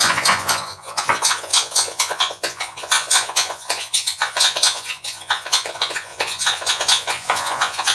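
Metal spoon stirring milk powder and milk into a thick paste in a small glass bowl, clinking and scraping against the glass in rapid, irregular clicks.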